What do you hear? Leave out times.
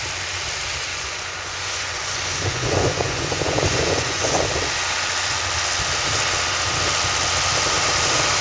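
New Holland T7.170 tractor's diesel engine working steadily under load while pulling a tine stubble cultivator through wheat stubble.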